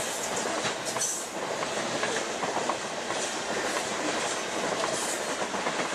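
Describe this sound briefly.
CSX Tropicana juice train's refrigerated boxcars rolling past close by: steady wheel rumble and clatter over the rail joints, with brief high wheel squeals a few times.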